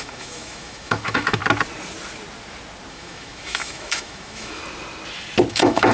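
Clear acrylic stamp block with a photopolymer stamp being handled on a craft table: light scattered clicks and taps against the ink pad and card stock, with a quick run of taps about a second in and a few more near the end.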